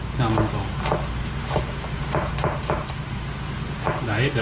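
Knife chopping on a cutting board: sharp, unevenly spaced strokes, roughly one to two a second.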